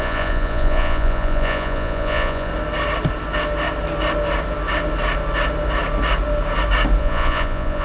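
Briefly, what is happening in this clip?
Runway sound of the space shuttle orbiter rolling out after touchdown: a steady faint whine and crackle.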